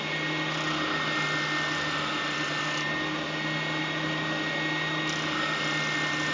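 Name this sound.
spindle sander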